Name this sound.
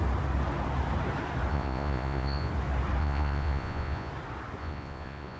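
train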